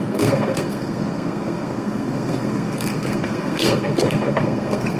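Chef's knife pushed into a live lobster's shell on a plastic cutting board: a few short, sharp cracks and clicks, one near the start and a cluster around three to four seconds in, the loudest near four seconds. A steady low hum runs underneath.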